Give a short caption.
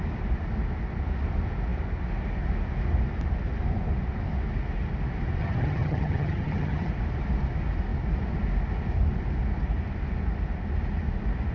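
Steady in-cabin road noise of a Mercedes-Benz W124 cruising on a motorway: a deep rumble of engine and tyres with a wash of wind and road hiss.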